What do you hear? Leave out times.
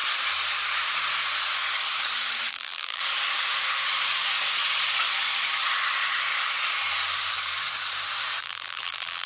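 Angle grinder with a sanding disc running steadily against a wooden stick, grinding its corners round. It gives a loud, even hiss with a high whine over it.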